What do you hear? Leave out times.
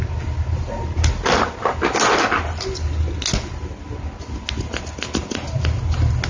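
Scattered light clicks and taps from small objects being handled.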